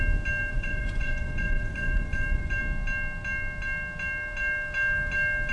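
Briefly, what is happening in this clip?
Heritage diesel locomotive running with a loud, low rumble.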